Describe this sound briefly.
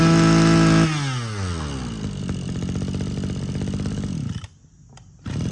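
Mitsubishi TL23 brush cutter's 23cc two-stroke engine held at high revs.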